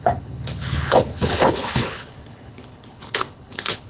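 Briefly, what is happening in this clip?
Paper pages of a colouring book being flipped by hand: faint, irregular rustles and flaps of paper, one page after another.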